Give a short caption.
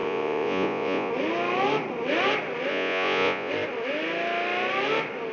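A 47cc Chuanqi V12 model engine runs steadily.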